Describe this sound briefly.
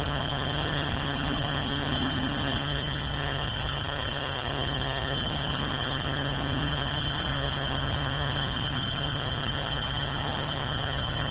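Kubota compact tractor's diesel engine running steadily under load as its loader pushes snow, with a steady high whine over the engine.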